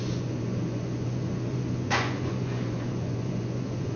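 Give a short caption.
Steady low mechanical hum.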